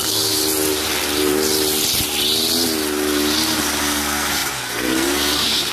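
Kawasaki TJ45 two-stroke brush cutter engine running hard, its pitch dipping and rising again several times as the cutting head works through the grass. A hiss swells with each sweep of the head through the grass.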